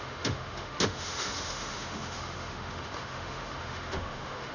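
Steady low rumble of an idling heavy vehicle engine. It is broken by two sharp knocks about half a second apart near the start, the second the loudest and followed by a brief hiss, and by a fainter knock near the end.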